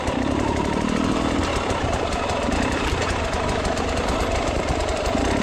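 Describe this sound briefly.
Enduro dirt bike engine running at low speed while the bike picks its way over rocks.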